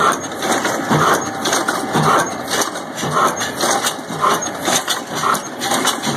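Old Ruston-type stationary diesel engine running slowly, with a regular beat about once a second and light clicking in between.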